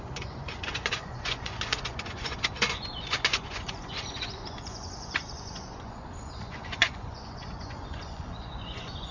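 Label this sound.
birds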